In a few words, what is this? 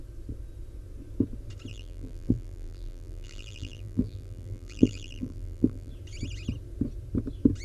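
barn owl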